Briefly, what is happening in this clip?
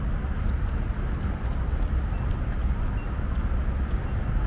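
Wind buffeting the microphone, a steady low rumble.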